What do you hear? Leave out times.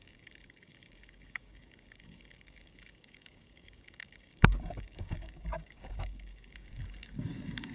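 Underwater sound through a camera's waterproof housing: a low wash of water moving in the surge, broken by a few sharp knocks and short thumps.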